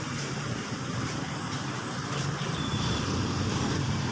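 Steady motor-vehicle engine noise with a low rumble, growing a little louder in the second half.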